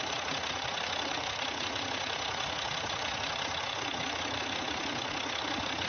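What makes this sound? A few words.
diesel engine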